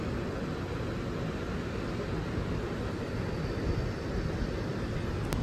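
Wind buffeting the microphone: a steady low rumble, with one sharp click about five and a half seconds in.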